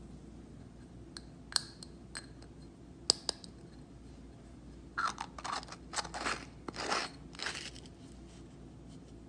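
Small clear plastic glitter jar with a screw cap being handled: a few sharp plastic taps and clicks, then a quick run of short scraping, rustling strokes partway through.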